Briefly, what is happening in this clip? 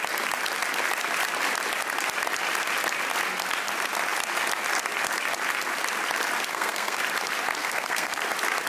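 Large audience applauding: dense, steady clapping that keeps on without a break.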